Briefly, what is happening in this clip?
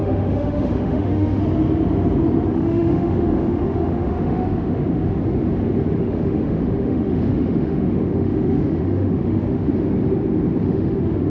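Metro train pulling out of an underground station: its electric traction motors whine, rising in pitch as it gathers speed, over a loud rumble of wheels on rail.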